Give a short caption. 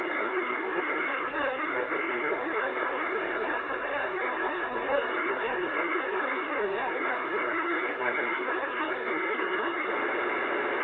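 Steady hiss of band static from a Uniden Bearcat CB radio's speaker on AM channel 28 (27.285 MHz).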